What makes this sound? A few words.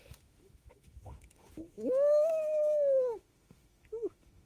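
human voice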